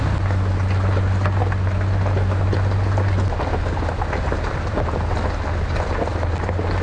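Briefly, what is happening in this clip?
Toyota Land Cruiser 80 series' 4.5-litre straight-six running at steady revs under a loud rushing noise.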